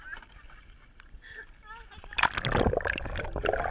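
Otters splashing into a pool and swimming close past a half-submerged camera, with loud sloshing and gurgling water from about two seconds in. Before that there are a few short, high, wavering chirps.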